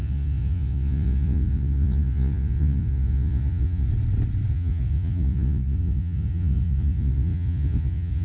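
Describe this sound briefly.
A vehicle running steadily with a low rumble.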